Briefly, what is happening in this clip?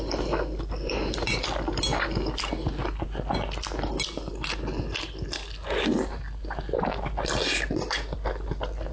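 Close-up eating sounds: noodles in sauce being slurped and chewed with wet mouth noises, and chopsticks clicking against a ceramic plate.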